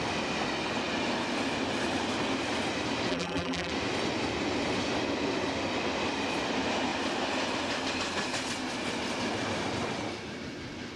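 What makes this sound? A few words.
freight train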